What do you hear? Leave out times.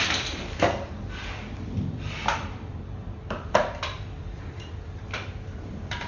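Plastic and metal parts of a Uonibaby children's convertible tricycle being handled and fitted together: scattered clicks and knocks.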